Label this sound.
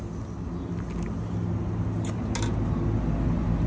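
rumble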